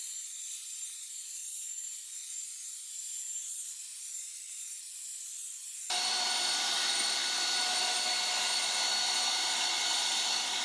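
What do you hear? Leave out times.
Silvercrest SMS 300 A1 handheld anti-dust-mite vacuum cleaner running on a mattress: a steady, noisy motor drone with several high whining tones.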